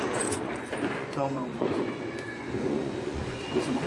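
Indistinct voices speaking softly over a steady background of noise, with one brief voiced phrase a little over a second in.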